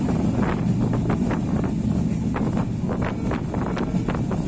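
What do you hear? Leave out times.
Passenger train running at speed, heard from inside the carriage by an open window: a steady rumble of the wheels and carriage, with irregular clicks and rattles, and wind buffeting the microphone.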